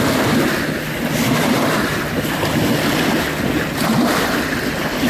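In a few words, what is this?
waves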